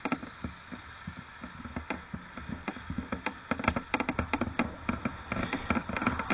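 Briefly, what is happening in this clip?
Mountain bike rolling over rough ground.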